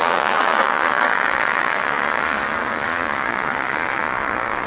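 Airbus A340-300's four CFM56 turbofan engines at takeoff thrust during the takeoff roll: steady jet engine noise, loudest in the first second or two, then easing slightly.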